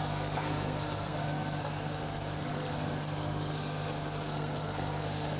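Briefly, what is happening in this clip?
Night chorus of crickets: a steady, high, rapidly pulsing chirr over a constant low hum.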